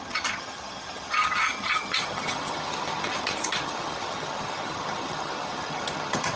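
Light plastic clicks and ticks as a CPU tower cooler and its fan power connector are handled and plugged together. Near the end the cooler's fan starts up, adding a faint low hum.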